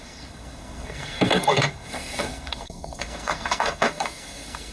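Bench vise being tightened by hand onto a small brake caliper bolt: sharp metallic clicks and clinks in two clusters, about a second in and again around three and a half seconds in.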